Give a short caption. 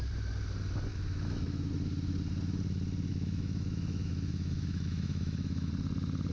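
Royal Enfield Interceptor 650's parallel-twin engine running steadily under way, heard from the rider's seat.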